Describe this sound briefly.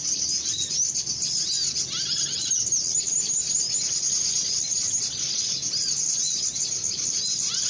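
A dense chorus of small birds: many high, short chirps and quick pitch sweeps overlapping without a break.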